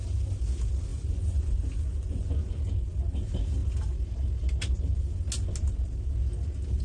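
Passenger train in motion: a steady low rumble, with a few sharp clicks about four and a half and five and a half seconds in.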